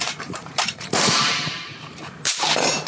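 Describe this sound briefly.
Suppressed 6.5 Creedmoor bolt-action rifle, a Springfield Waypoint with a titanium SureFire SOCOM65-Ti suppressor, firing several shots. Each shot is a sharp crack with a trailing echo, with smaller clicks and knocks between.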